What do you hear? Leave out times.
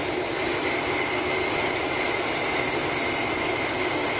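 Steady cabin noise inside a Boeing 767-400 taxiing on its jet engines: an even hiss and whine with a thin, steady high tone running through it.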